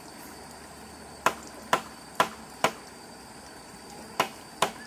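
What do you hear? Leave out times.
Sharp wooden knocks from a wooden post being pounded into place.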